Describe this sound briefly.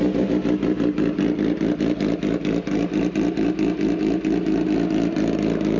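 Kawasaki ZX-10R's inline four-cylinder engine with an aftermarket full-system exhaust idling steadily after being started.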